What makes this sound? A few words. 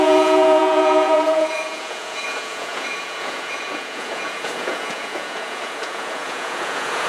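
train horn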